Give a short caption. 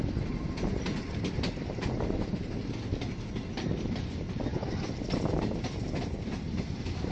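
Passenger train running on the rails, heard through an open carriage window.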